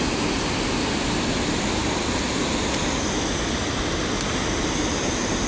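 Steady rushing roar of river water spilling over a low dam's spillway.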